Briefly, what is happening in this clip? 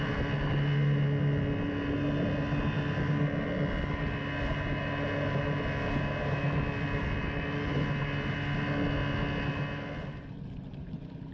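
Small boat's outboard motor running steadily at speed, with wind and water rushing past the hull.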